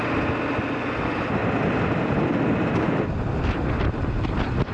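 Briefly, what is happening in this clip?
Wind rushing and buffeting against a microphone held out the side window of a moving vehicle, over engine and tyre noise on a snowy road.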